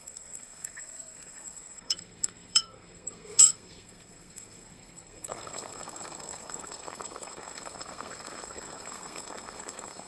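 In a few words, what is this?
stew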